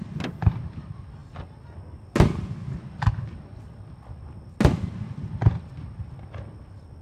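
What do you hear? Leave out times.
Aerial firework shells bursting in a star mine barrage.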